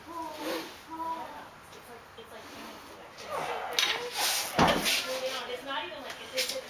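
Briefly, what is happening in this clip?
Heavy one-arm dumbbell rows.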